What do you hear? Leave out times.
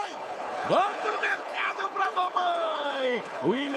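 A Brazilian TV commentator's goal call.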